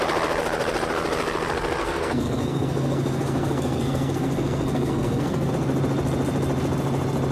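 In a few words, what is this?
helicopter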